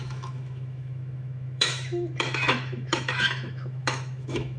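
Ceramic serving bowl and its metal spoon clattering against the rim of a stainless-steel couscous steamer pot as steamed couscous is tipped into it by hand. A run of clatters begins about two seconds in, over a steady low hum.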